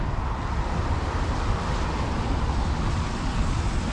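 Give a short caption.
A car passing on a wet street.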